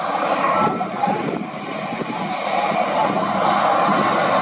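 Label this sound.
bulldozer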